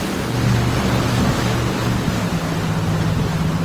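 Surf washing against the rocks and wind noise, under a steady low drone of a boat engine out on the water.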